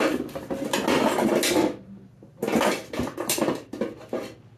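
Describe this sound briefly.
A hand rummaging in a steel ammo can.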